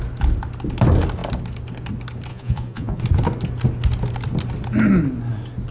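A heavy thump about a second in, then scattered light clicks and taps: typing on a computer keyboard and small taps on a reception counter.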